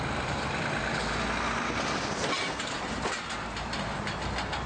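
Heavy truck engine running with a steady low rumble, with a few knocks and rattles about halfway through.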